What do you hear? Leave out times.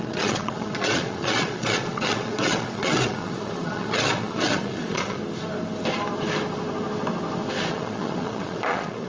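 Rotary cutter rolling through jute burlap sacking on a cutting mat.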